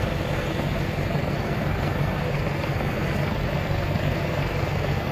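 A vehicle engine running steadily with an even low hum.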